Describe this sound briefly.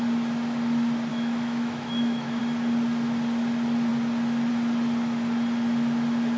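Steady low electrical hum from shake-table test machinery, a single held tone over a constant hiss.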